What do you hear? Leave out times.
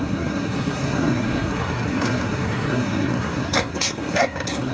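Case IH Farmall 100C tractor's diesel engine idling steadily.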